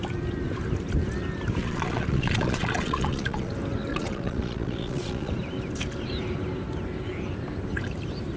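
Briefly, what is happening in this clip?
Water splashing and sloshing as hands work in shallow, muddy water.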